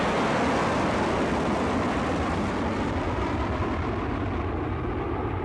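Steady rushing noise of jet aircraft at an airport, slowly fading toward the end.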